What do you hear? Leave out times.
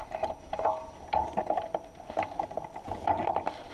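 Mountain bike ticking and rattling: many irregular sharp clicks and knocks over a steady muffled rushing.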